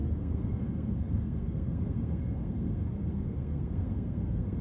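Airliner cabin noise in flight: a loud, steady low rumble of engines and rushing air.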